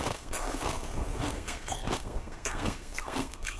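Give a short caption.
Close-miked biting and crunching of frozen ice, a dense run of crisp cracks and crackles.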